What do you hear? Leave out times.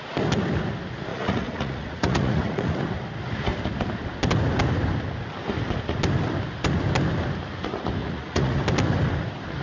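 Daytime fireworks display.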